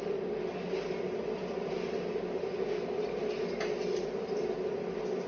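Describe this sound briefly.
A steady hum fills the kitchen throughout. Over it, soaked basmati rice is tipped off a steel plate into a steel pot of water, with a couple of faint taps of steel against steel.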